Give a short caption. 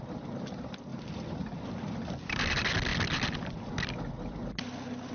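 A fishing boat's engine running steadily.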